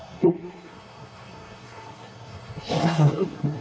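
Podium microphone in a pause: a sharp click about half a second in, then low room noise, and a short muffled rustle or breath on the microphone about three seconds in.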